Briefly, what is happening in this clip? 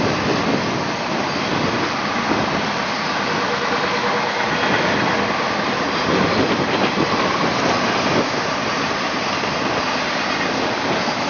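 Diesel locomotives of a BNSF double-stack container freight train passing, with a few steady high tones over the noise.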